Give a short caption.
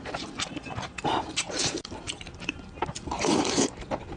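Close-miked eating sounds.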